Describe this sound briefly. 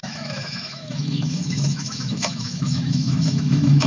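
An engine hum that grows steadily louder, with a few sharp clicks from hands working a plastic wiring connector.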